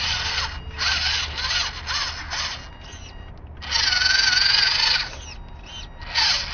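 WPL C24 RC truck's small electric motor and gearbox whining in bursts as the throttle is worked, the pitch rising and falling, loudest about three and a half seconds in.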